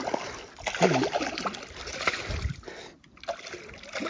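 A hooked bass splashing and thrashing at the water's surface as it is grabbed by hand at the shoreline: irregular small splashes.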